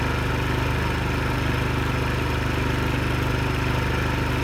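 WEN 56203i inverter generator idling steadily with no load on it.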